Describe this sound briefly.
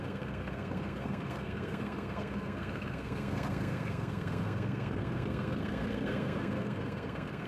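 Mitsubishi WS200A backhoe loader's diesel engine running while the backhoe arm digs. It swells a few times.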